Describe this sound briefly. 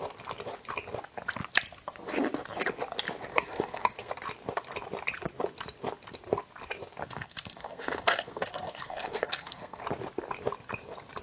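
Close-miked chewing and biting of food, a steady stream of small wet clicks and smacks.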